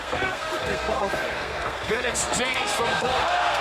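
Dull thuds of punches landing during a flurry in the cage, with faint shouting and crowd noise that swells near the end.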